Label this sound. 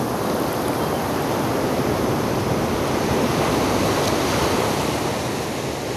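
surf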